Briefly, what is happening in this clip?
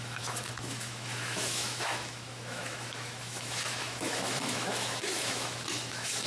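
Jiu-jitsu grappling on foam mats: cloth gis rustling and scuffing, with irregular thumps of bodies and limbs on the mat.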